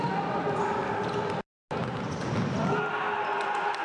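Players' shouts and calls echoing in a sports hall, with thuds of the futsal ball and feet on the court. The sound cuts out completely for a moment partway through.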